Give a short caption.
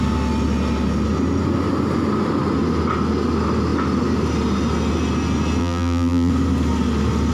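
JCB crawler excavator's diesel engine running steadily as the machine travels on its tracks through mud, with a whine that rises and falls in pitch over the engine.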